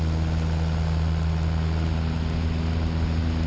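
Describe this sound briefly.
Cessna 152's four-cylinder Lycoming engine and propeller droning steadily in flight, with wind rushing over the microphone.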